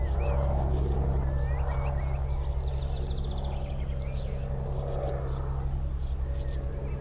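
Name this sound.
bird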